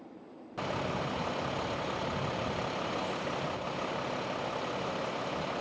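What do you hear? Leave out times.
A quiet steady hum.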